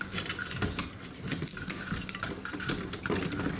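A bunch of keys on a lanyard jangling, with sharp metal clicks as a key is worked in a brass deadbolt lock to unlock a door.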